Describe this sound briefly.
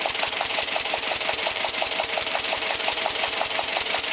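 Lister-style slow-speed diesel generator engine running on vegetable oil under load, with a loud, even chuffing beat. It is noisy because it has no intake silencer and very little exhaust silencing.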